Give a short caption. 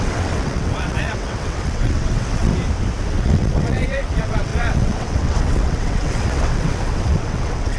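Sea surf breaking and washing over shoreline rocks, with strong wind buffeting the microphone.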